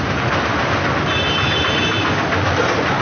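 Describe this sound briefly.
Loud, steady rumbling street-traffic noise.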